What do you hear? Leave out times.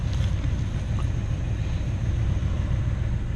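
An older car's engine running steadily, a low rumble heard from inside the cabin.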